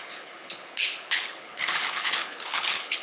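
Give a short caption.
Dry lasagna noodles being snapped by hand into a pot: irregular clusters of sharp cracking snaps with short pauses between them.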